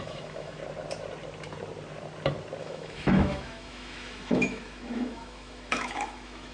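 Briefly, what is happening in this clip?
Home cooking sounds in short, separate bursts: crinkling plastic packaging, clicks and knocks of utensils on pans, and leaves dropping into a wok.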